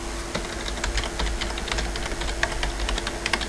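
Typing on a computer keyboard: a quick, uneven run of keystrokes starting about half a second in.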